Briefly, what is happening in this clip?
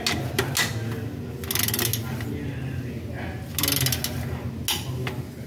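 Ratchet wrench on a long socket extension clicking in short runs, with sharp metallic clicks, as the bolts of a new balancer shaft assembly are turned under a Toyota 2AR-FE engine.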